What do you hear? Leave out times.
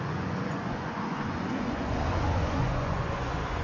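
Street traffic noise.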